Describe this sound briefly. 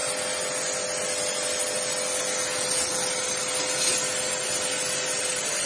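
StarQ Q3A 2100 W electric pressure washer running steadily, its motor humming under the loud hiss of a high-pressure water jet blasting a mossy concrete slab.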